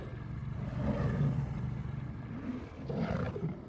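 Wolves growling low. The growl is loudest from about one to two seconds in and swells again near the end.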